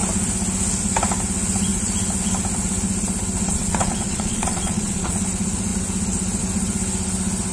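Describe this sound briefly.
Frozen green peas sizzling in hot oil with fried onions in a pressure cooker.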